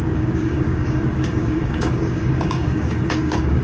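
Scattered light clicks and taps of hard plastic parts being handled and pushed together while assembling a plastic phone stand, about half a dozen over a steady low hum.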